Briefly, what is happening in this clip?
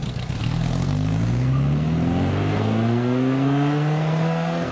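A series of classic cars accelerating hard away from a junction, one after another, in separate cut-together passes, among them a Porsche 911 Turbo and an open hot rod. In each pass the engine note climbs and drops back at each gear change.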